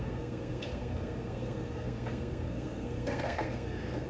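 A few light brush strokes through a long straight human-hair wig, the clearest about three and a half seconds in, over a steady low hum.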